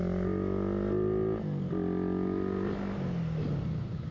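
Suzuki Raider 150 Fi single-cylinder motorcycle engine running at steady revs while riding, the pitch dipping briefly and picking up again about one and a half seconds in, then the revs falling away near the end.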